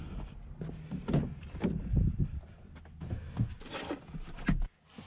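Irregular knocks and clunks over a low rumble that cuts off suddenly about four and a half seconds in.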